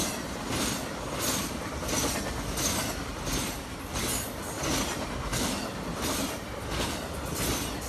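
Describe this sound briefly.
Triple Crown RoadRailer train passing at close range.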